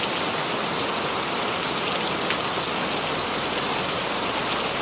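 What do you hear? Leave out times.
Steady rain falling: an even hiss with a few single drops standing out.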